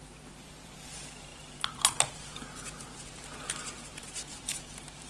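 Small plastic clicks and light scraping as a hand tool works over a plastic model cockpit tub to clear off leftover poster putty: three sharp clicks about two seconds in, then softer scattered ticks and rustling.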